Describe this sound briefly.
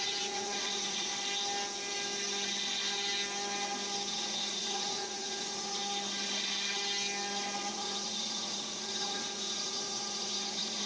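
CNC router's electric spindle running with a steady whine while its bit routes a pocket into a wooden board.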